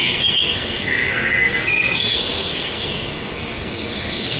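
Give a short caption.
Songbirds singing in repeated bouts of fast trills and sharp down-slurred notes.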